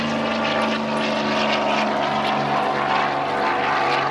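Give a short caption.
Military jet engine noise from a fighter flying past overhead, an even rushing roar.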